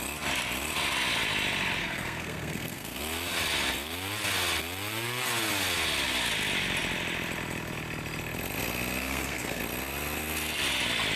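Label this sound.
small engine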